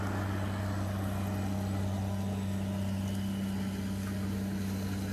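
John Deere 9200 articulated tractor's six-cylinder diesel engine running steadily under load as it pulls a disc harrow, a constant low drone.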